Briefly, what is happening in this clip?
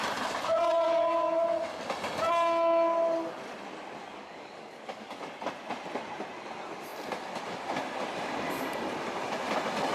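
Diesel-hauled passenger trains on the rails: the loud wheel clatter of a train passing close, fading to a quieter rumble.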